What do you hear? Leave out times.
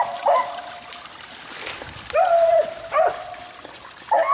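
Beagles baying while running a rabbit. Several short bays come in quick succession.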